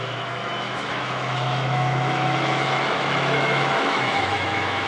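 Six-wheeled airport fire truck driving past at speed, its diesel engine running with a steady low note that grows louder about a second in as it draws close and drops in pitch about four seconds in.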